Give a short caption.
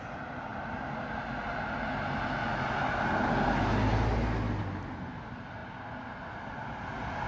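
Cars driving past on a road one after another, about five pass-bys, each rising and fading as it goes by.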